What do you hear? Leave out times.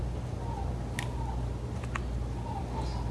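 Birds calling.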